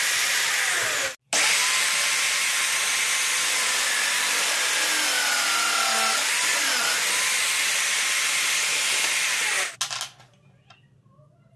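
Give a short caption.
Drill press running and boring into wood: a steady, dense cutting noise with a faint motor whine.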